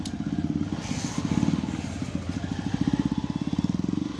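Motorcycle engine running through a loud modified exhaust while riding, its rapid firing pulses swelling and easing as the throttle is opened and closed.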